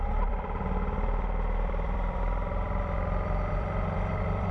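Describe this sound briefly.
Motorcycle engine running under way.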